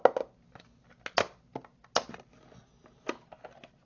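A small plastic hard case being handled and its latches snapped open: a quick run of three sharp clicks just after the start, then a few single clicks and snaps spread over the next few seconds.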